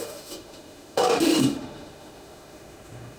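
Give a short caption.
Aluminium cooking pots and lids clattering and clinking as they are handled on a gas stove.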